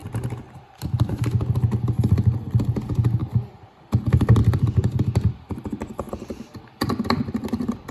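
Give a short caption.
Lubed Razer Huntsman Mini keyboard with optical switches being typed on in bursts.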